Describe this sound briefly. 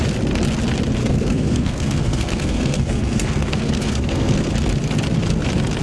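Heavy rain pelting a moving car, heard from inside the cabin: a dense, steady patter of drops on the roof and windshield over the low rumble of tyres on the wet road.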